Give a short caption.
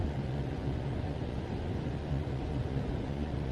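Mumbai Metro Line 7 train running, heard from inside the carriage: a steady low rumble with faint whining tones that come and go and slide slowly in pitch.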